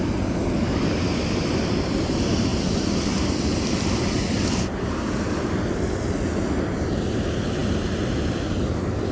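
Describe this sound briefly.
Water rushing steadily over a small waterfall on a creek, an even roar with no pauses.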